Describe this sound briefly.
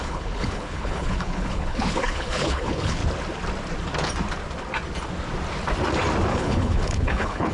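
Sailboat under way in a breeze: wind buffeting the microphone over water rushing and splashing along the hull, with a few short louder thumps.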